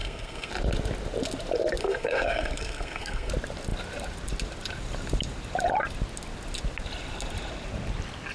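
Water sloshing and bubbling as picked up by a camera held just under the surface, with scattered small clicks and two louder gurgles, one about one and a half seconds in and one about five and a half seconds in.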